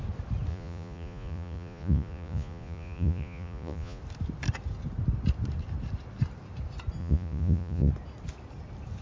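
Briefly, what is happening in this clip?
Hand trowel digging into mulched garden soil: irregular soft thuds and scrapes as soil and wood-chip mulch are dug and pushed aside, with a few sharper clicks.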